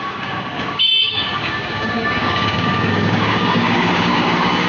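Street traffic: a short vehicle horn toot about a second in, then traffic noise swelling louder as a vehicle draws near.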